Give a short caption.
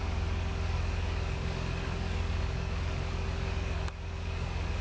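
Porsche 911 Carrera S flat-six engine idling steadily, with a low even drone.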